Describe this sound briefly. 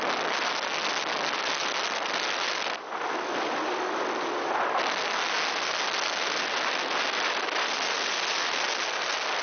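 Wind buffeting the microphone of a scooter ridden fast around a race track, with the scooter's engine running beneath it.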